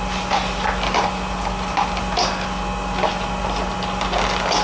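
Scattered light clicks and taps from hands handling the RC monster truck's small metal body clips and plastic body, over a steady low room hum.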